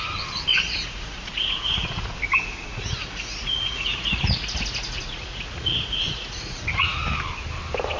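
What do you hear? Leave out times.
Several wild songbirds chirping, calling and trilling, their short phrases overlapping throughout, over a faint low rumble.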